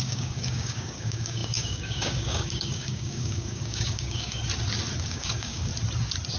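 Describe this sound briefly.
Open fire of dry palm fronds and sticks crackling.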